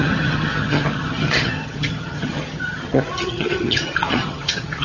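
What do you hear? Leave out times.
Someone chewing and handling small objects, with scattered light clicks and knocks over faint room noise.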